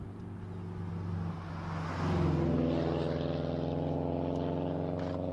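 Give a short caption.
Motor vehicle traffic passing on the road.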